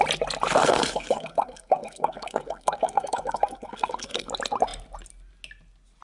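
Water bubbling: a rapid stream of small plopping bubbles, about five a second, thinning out and fading away after about five seconds.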